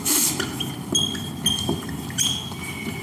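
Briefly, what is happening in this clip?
Whiteboard marker squeaking in short high strokes while drawing and writing, with small clicks between strokes.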